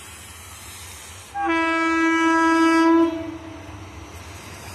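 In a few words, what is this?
train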